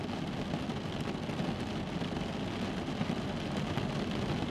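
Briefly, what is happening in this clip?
Steady rain falling on a car's roof and windows, heard from inside the car as a dense, even patter with a low rumble.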